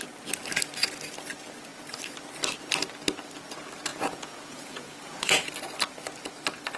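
Small plastic clicks and taps from fingers working a camera and its connector cable loose from a quadcopter's plastic frame, with a sharper snap about three seconds in and the loudest about five and a half seconds in.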